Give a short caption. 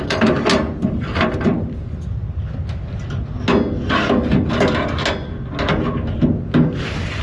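Camping gear being handled during tent setup: two spells of quick clattering clicks and knocks.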